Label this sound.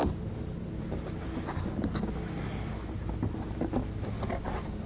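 box cutting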